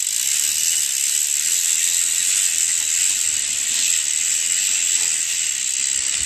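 Toothbrush bristles scrubbing along a bicycle chain wet with soapy water as the cranks are turned backwards, with the rear hub's freewheel ticking, a steady hissing scrub with fine clicking.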